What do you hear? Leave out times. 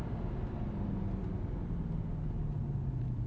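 Mercedes C63 AMG's V8 heard from inside the cabin, its note falling steadily as the car slows.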